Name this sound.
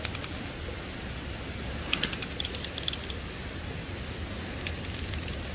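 leaf litter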